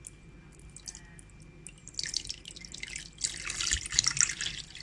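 Liquid poured from a plastic bottle into a plastic tub over a rusty axe head: a few faint drips at first, then splashing and trickling from about two seconds in, loudest past the middle with a brief lull.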